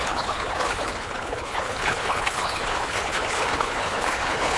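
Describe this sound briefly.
Shallow water babbling and trickling, with small splashes, slowly getting quieter.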